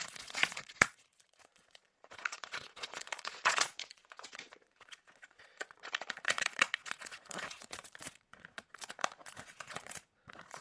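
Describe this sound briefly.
Stiff clear plastic of a Panini FIFA 365 card blister pack crinkling and tearing as it is pulled open by hand, in several bursts with short pauses between them.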